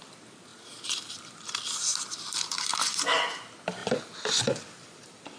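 Crinkling and clicking as a clear plastic case of nail transfer foil rolls is handled, with two short, sharp, louder sounds a little after four seconds in.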